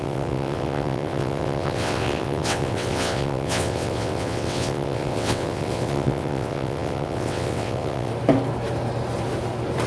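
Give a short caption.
Kitchen towels being hand-washed in a sink of soapy water by rubber-gloved hands: irregular swishing, rubbing and splashing, over a steady low hum.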